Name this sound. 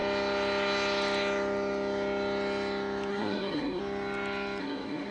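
motor glider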